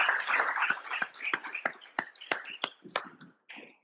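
Audience applause dying away: the dense clapping thins into a few scattered single claps and stops near the end.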